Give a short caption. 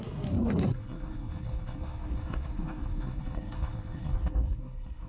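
Heavy rain with low rumbles of thunder from nearby lightning strikes.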